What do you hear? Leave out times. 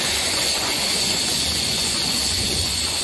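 Train running through a rail tunnel, heard from an open doorway.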